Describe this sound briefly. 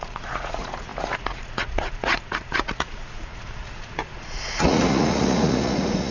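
Clicks and knocks of the pot and stove being handled.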